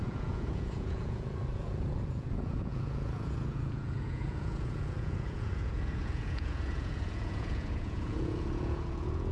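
Street traffic: engines of passing vehicles, likely motorbikes, running steadily over a busy street din.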